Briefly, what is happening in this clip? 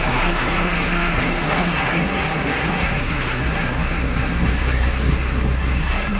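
A bus's diesel engine idling steadily, heard from inside the passenger cabin, with people's voices in the background.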